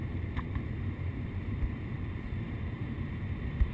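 Steady low rumble of engine and tyre noise inside an older Mercedes-Benz car cruising on a highway, with a brief click about half a second in.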